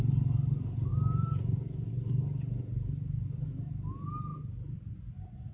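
A low, steady engine drone that slowly fades. Two short squeaks that rise and fall in pitch sound over it, about a second in and again about four seconds in.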